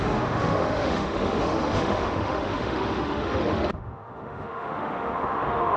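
Jet airliners on final approach. An Airbus A320-200's engine noise, loud and close, stops abruptly about three and a half seconds in. Then an approaching Airbus A330-300's engine noise swells again, with a steady whine growing louder.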